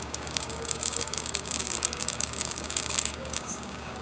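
A bay laurel leaf burning in an open flame, giving faint, rapid crackles and ticks that come thickest in the middle, over a low steady hum.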